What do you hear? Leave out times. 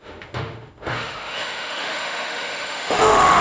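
Knocks and handling noises.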